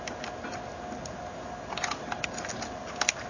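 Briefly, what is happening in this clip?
Fingers handling a ribbon cable and small plastic and metal parts inside an open laptop: scattered light clicks and rustles.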